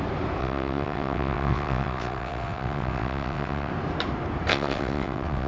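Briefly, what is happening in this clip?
Steady low rumble of city noise by a river at night.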